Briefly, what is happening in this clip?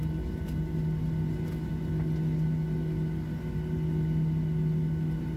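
Cabin noise inside a Boeing 737-700 taxiing, its CFM56-7B engines at taxi power giving a steady rumble.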